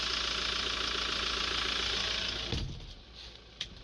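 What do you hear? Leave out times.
Hyundai Porter II's four-cylinder CRDi diesel engine idling steadily, with a hiss over it.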